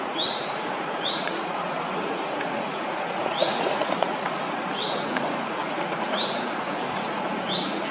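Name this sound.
bird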